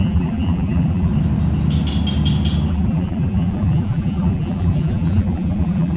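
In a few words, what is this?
ambience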